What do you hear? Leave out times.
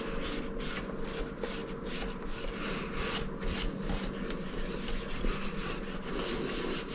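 Hands rubbing and scrubbing the glass and metal came of a stained-glass ceiling light fixture, an irregular run of rubbing strokes and scrapes as grime is cleaned off the panels. A steady low hum runs underneath.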